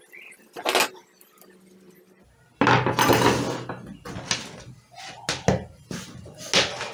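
Handling noise: a sharp knock, a burst of rustling, then a run of clicks and knocks as an electric soldering iron is handled and laid down on a wooden workbench.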